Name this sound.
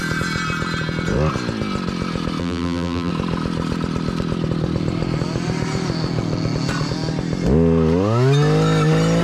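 clearing saw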